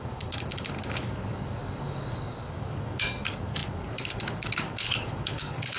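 Click-type torque wrench handled in the hands, giving irregular sharp metallic clicks: a short run about half a second in, then a longer run from about three seconds in.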